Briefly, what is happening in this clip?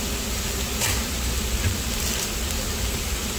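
Chicken pieces sizzling faintly in a hot frying pan just off the heat, a low steady hiss with about five sharp pops scattered through it.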